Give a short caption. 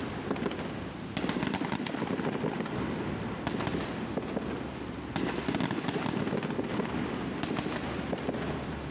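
Aerial fireworks display: a dense, continuous barrage of shell bursts, bangs and crackling.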